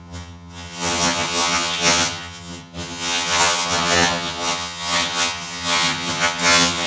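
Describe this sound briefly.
Leather boots treading on a sourdough loaf lying in a pile of crisps, with dense crunching and crackling and some dull thuds as the crisps and crust break.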